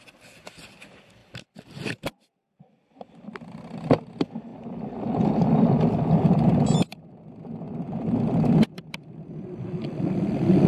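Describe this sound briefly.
Mountain bike riding on a wet lane: wind rushing over a handlebar-mounted action camera's microphone, mixed with tyre and rolling noise on wet asphalt.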